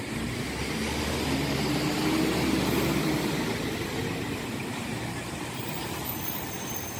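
Diesel engine and tyres of a Bronto Skylift aerial fire truck driving past, getting louder to a peak about two and a half seconds in and then fading as it moves away.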